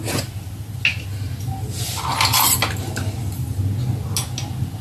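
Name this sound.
room tone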